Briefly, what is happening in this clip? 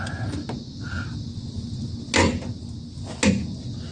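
Metal tool clicks on a truck's lug nuts.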